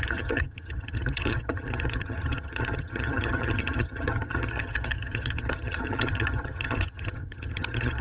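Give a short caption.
Mountain bike riding along a forest trail, heard from a camera on the bike or rider: a steady low rumble of tyres and wind on the microphone, with scattered knocks and rattles as the bike goes over bumps.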